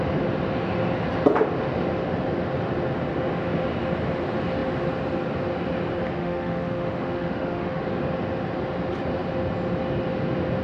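Boeing 777-200LR's GE90 turbofans at taxi idle as the airliner rolls past: a steady jet whine with one held tone over a broad rush. A short sharp knock about one and a half seconds in.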